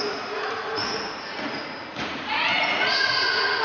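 Basketball being dribbled on a wooden gym floor during play, with sneakers squeaking in short high chirps and players' voices echoing around the hall; a held call rings out over the last second and a half.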